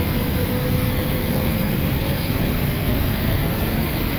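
Airbus A321neo's jet engines spooling up to takeoff thrust, heard inside the cockpit: a steady rush of noise with a thin whine that slowly rises in pitch.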